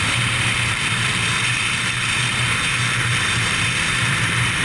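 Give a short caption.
Sport motorcycle engine running at a steady cruising speed.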